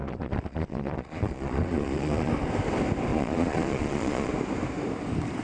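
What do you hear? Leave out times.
Snowboard sliding over packed snow, with wind rushing on the microphone.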